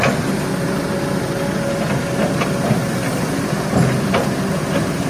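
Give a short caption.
Kobelco hydraulic excavator's diesel engine running steadily as it digs and swings its bucket, with a handful of sharp clanks and knocks.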